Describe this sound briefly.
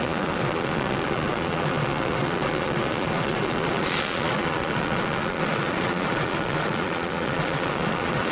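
Automatic spiral-wire fan grill welding machine running: a steady mechanical hum with a constant high-pitched whine, and a few faint short noises on top.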